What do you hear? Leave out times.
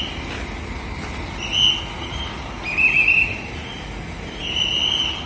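A hand whistle blown in about seven short, high blasts at irregular intervals.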